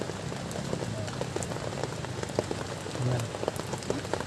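Rain falling on a plastic tarp overhead: a steady hiss dotted with many sharp individual drop hits.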